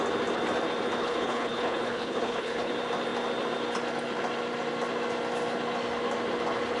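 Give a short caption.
Milling machine running a gear cutter through the teeth of a spur gear repaired with TIG-welded silicon bronze, taking a light finishing cut with coolant: a steady mechanical hum and whine with fine cutting chatter throughout.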